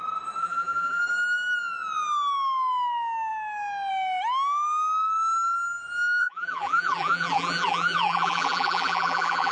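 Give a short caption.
Ambulance siren switching between its modes.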